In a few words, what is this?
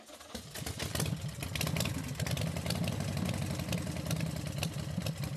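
motorcycle engine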